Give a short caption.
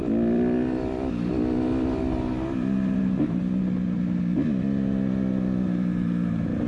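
Honda CRF150R dirt bike's single-cylinder four-stroke engine under way, revving up and dropping back again and again as the rider opens and closes the throttle, its pitch rising on each pull.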